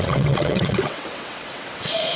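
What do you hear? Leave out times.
Scuba diver breathing through a regulator underwater.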